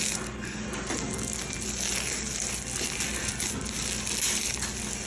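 A hand kneading coarse tamale masa with pork lard and vegetable shortening in a large pot: a steady run of soft, crumbly squeezing and crackling noises.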